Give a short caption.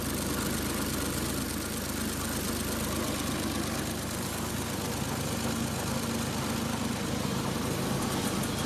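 Deutz three-cylinder diesel engine of a Dimas FS6000D concrete saw running steadily at a constant speed.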